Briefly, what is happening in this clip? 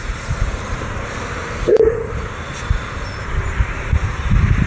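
Wind buffeting the microphone in irregular low rumbling gusts.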